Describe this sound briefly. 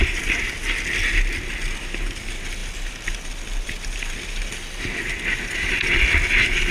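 Kicksled runners gliding and scraping over packed snow, a steady rushing hiss with a few short knocks and bumps.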